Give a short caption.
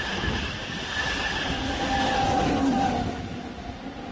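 Frecciarossa 1000 high-speed electric train running through a station at speed.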